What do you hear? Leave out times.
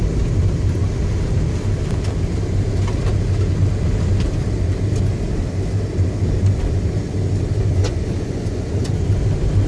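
Inside a moving car's cabin: a steady low rumble of engine and tyres on rough, patched asphalt, with a few faint clicks or rattles.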